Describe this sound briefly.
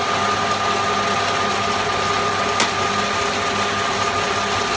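Old Hahn & Kolb metal lathe running steadily, an even machine hum with a constant high tone.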